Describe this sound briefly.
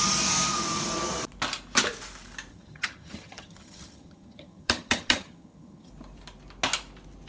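Dyson V11 cordless stick vacuum running on carpet with a steady whine, its pitch held even as it is pushed about.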